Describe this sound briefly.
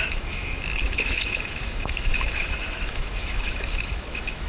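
Water sloshing and lapping against a boat hull as a hand holds a snook in the water alongside.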